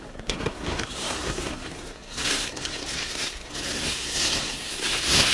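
Black plastic bag crinkling and rustling as it is rummaged through by hand, in uneven spells, loudest about two seconds in and again near the end.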